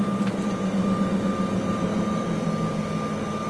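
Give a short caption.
Cabin noise inside a Canadair Regional Jet taxiing after landing: the idling turbofan engines give a steady whine and low hum over the air-conditioning hiss.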